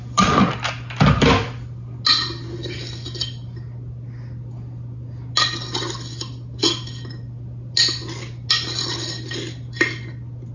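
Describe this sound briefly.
Kitchen utensils and dishes clinking and scraping in short scattered bouts.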